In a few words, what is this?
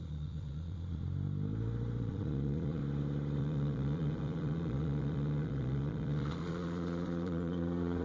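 car engine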